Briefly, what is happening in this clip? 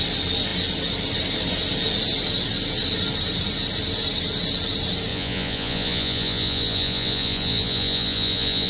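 Stick welding arc running the cap pass on a 2-inch pipe weld-test coupon.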